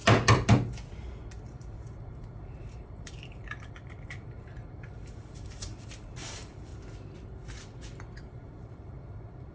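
A half-boiled egg's shell rapped three times in quick succession against a hard edge to crack it, followed by a few faint small clicks.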